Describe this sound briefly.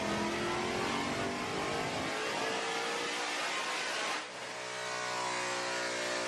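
Supercharged Ford Mustang GT's 5.0 V8 at full throttle in a chassis-dyno pull, its pitch climbing steadily.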